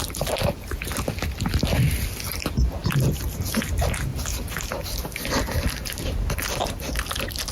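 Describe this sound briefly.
Mother dog licking and nibbling her newborn puppy clean, a faint run of irregular wet licking and mouthing clicks.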